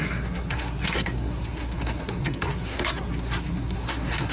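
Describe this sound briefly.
Scattered small clicks and rattles of a power-switch cable and its plastic connector being handled and fed down through a metal desktop computer case, over a steady low hum.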